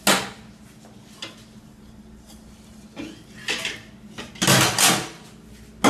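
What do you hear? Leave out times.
Ceramic bowls, cups and metal spoons clattering against each other and the stainless steel sink as dishes are moved during washing-up. A few separate knocks.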